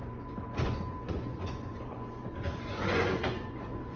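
Metal muffin tin and oven rack in a wall oven: a few light clinks as the tin goes in, then a short scrape about three seconds in as the rack slides.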